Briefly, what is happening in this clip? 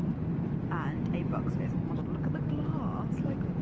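Steady low drone of an airliner cabin in flight, with voices talking quietly over it.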